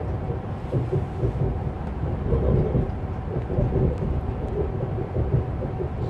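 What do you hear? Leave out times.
Steady low rumble of running noise inside the passenger car of an ES2G Lastochka electric train in motion, with a few faint clicks over it.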